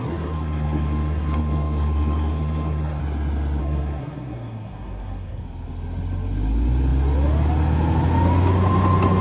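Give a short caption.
Caterpillar D6R XL bulldozer's diesel engine working as the dozer pushes soil with its blade, the engine note rising and falling.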